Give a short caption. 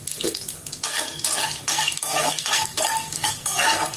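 A spoon stirring and scraping mustard seeds, cumin, fenugreek and split chana and urad dal as they fry in hot oil in a pressure cooker: the tempering stage.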